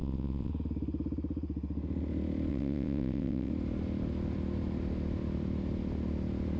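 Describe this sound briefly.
Motorcycle engine running while riding.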